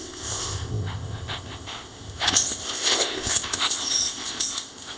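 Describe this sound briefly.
Australian shepherd–corgi mix dog whining in excitement, with several bursts of clicking and rattling as it moves about.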